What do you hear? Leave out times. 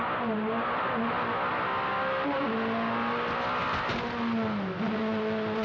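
Peugeot 405 Turbo 16's turbocharged four-cylinder engine at full throttle, heard on board, its pitch dipping and recovering several times. A steady hiss of tyres on gravel runs under it.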